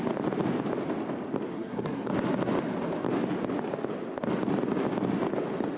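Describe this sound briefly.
Fireworks crackling densely and continuously, with many rapid pops.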